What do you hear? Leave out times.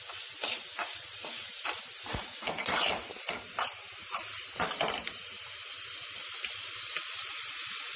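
Spatula scraping and knocking in a kadai as grated coconut is stirred into hot syrup.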